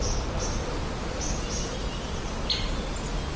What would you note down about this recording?
birds, bees, winds, faraway train and chain saw ....